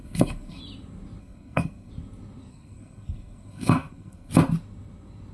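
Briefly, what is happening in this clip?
Cleaver chopping green tomatoes on a wooden cutting board. There are six sharp knocks of the blade striking the wood, spaced irregularly, with the last four in two pairs.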